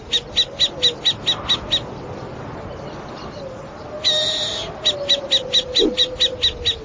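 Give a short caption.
Owl calls.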